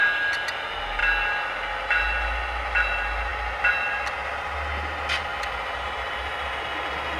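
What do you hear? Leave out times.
Model diesel locomotive sound decoder playing through a small onboard speaker.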